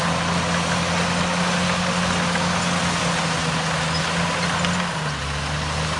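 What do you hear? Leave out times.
Diesel engine of heavy earthmoving machinery running steadily.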